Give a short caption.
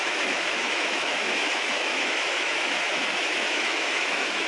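Heavy rain falling steadily, a dense even hiss of drops on the ground, puddles and nearby roofs.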